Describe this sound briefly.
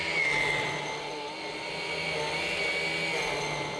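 Numatic Quick cordless bagged vacuum cleaner running on its low setting, its motorised floor head pushed back and forth over a plush Saxony carpet with the suction control closed. A steady high whine that rises and falls slightly in level with the strokes.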